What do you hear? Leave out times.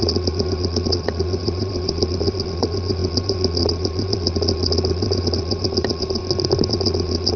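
Hard drive with a physically damaged disk assembly running.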